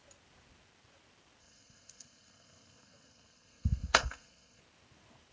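Computer mouse clicks and handling on a desk in a quiet room: a few faint clicks, then a short clatter of knocks with one sharp click about three and a half seconds in.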